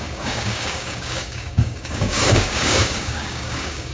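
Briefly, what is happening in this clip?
Unpacking a cardboard shipping box: rustling of paper and plastic packing as a wrapped parcel is lifted out, with a couple of sharp knocks of cardboard.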